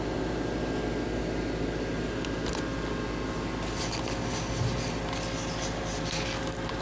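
Steady background hum, with scattered light clicks and rustles from about two and a half seconds in.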